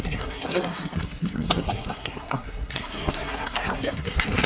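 Wind rumbling on the microphone over water sounds and scattered small knocks from an inflatable boat drifting on a fast river current.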